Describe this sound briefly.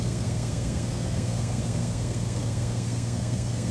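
Light airplane's propeller engine running steadily in flight: a constant low hum over a wash of engine and air noise.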